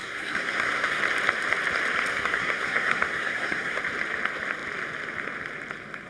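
Audience applauding, starting suddenly and dying away near the end.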